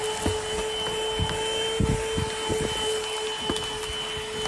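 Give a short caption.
Corded handheld car vacuum cleaner running with a steady motor whine and suction hiss as its nozzle works over a carpeted car floor mat. A few dull knocks are scattered through it.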